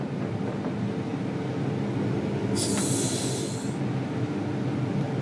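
Steady machine hum of laboratory equipment, with a hiss lasting about a second roughly three seconds in.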